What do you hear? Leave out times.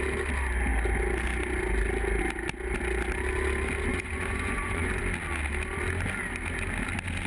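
Small 50cc Honda four-stroke dirt bike engines running on the move, the pitch rising and falling as the throttle is opened and eased, with wind rumbling on the microphone.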